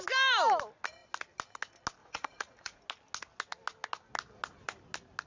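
A high, wavering shouted cheer that breaks off in a falling pitch about half a second in, followed by a spectator's hand clapping: sharp single claps, about three or four a second, irregularly spaced.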